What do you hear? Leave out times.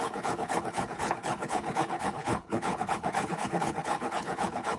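Raw peeled potato being grated on a stainless steel box grater.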